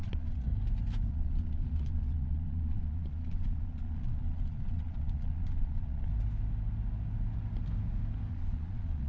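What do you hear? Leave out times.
Steady low rumble of a moving Mitsubishi Pajero, heard from inside the vehicle.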